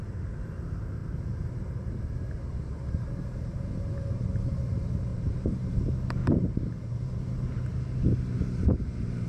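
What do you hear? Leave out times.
Small single-engine propeller plane's piston engine running at low power on landing approach, a steady low drone.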